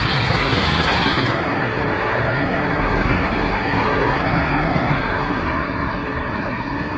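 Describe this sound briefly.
Road traffic noise.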